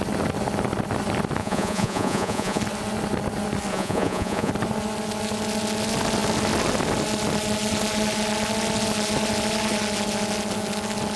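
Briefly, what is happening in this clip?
DJI Phantom quadcopter's motors and propellers running steadily close to the onboard camera, a constant hum with several whining tones above it, over some wind noise.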